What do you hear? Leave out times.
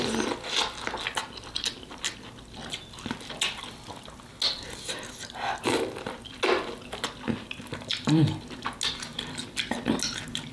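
Close-miked eating sounds: wet smacking, slurping and chewing of sauce-covered corn on the cob and seafood, with many sharp mouth clicks spread throughout.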